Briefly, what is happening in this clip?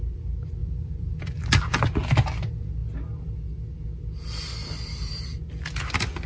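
Clear plastic binder sleeve pages being turned by hand: three short bursts of crinkling and rustling.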